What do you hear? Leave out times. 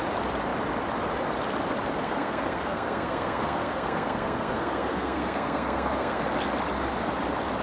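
Steady rushing of a shallow river flowing over gravel and stones, an even, unbroken water noise.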